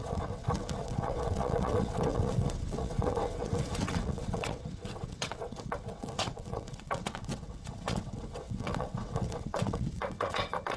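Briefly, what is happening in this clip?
Spinning top whirring on a xiangqi board.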